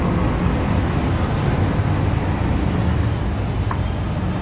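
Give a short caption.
Steady road-traffic and workshop background noise.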